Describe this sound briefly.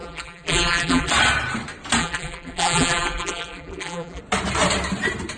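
Brass vessels of a nested picnic set clanking and scraping against each other as they are lowered and fitted inside a large brass pot: a run of knocks, each with a short metallic ring.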